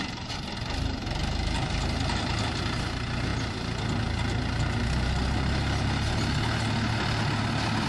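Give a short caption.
Mahindra 575 DI tractor's four-cylinder diesel engine running steadily as it pulls a trailer, growing louder as it approaches and draws close.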